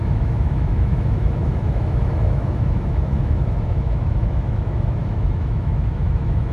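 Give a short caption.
Steady low rumble of engine and road noise inside a semi-truck cab cruising at highway speed.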